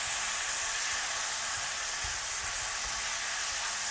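Steppe oyster mushrooms (Pleurotus eryngii) sizzling steadily in oil in a frying pan as they are stirred with chopsticks. A splash of white wine is cooking off: its alcohol and water are boiling away, leaving only the oil.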